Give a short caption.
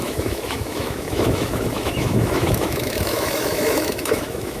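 Mountain bike riding down a dirt singletrack: tyres rolling over soil, with the bike rattling and a few sharp knocks over bumps.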